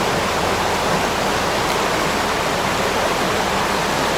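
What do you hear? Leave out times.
Rushing river water running over shallow rapids, a steady even wash of noise.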